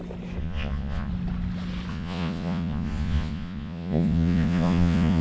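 A boat motor running with a steady hum, louder from about three and a half seconds in, over wind noise on the microphone.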